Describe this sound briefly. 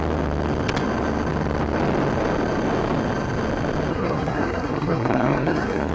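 Durafly Tundra RC plane's electric motor and propeller, heard from its onboard camera under heavy wind rush.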